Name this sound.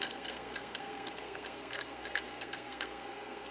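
screwdriver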